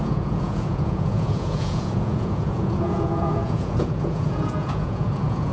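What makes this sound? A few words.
motor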